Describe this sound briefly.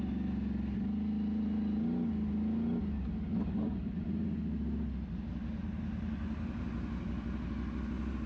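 Engine of the off-road vehicle carrying the camera, running steadily at a low cruising speed with a strong drone.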